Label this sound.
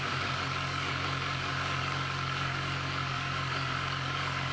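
motorcycle engine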